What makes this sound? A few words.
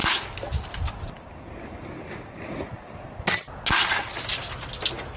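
air rifle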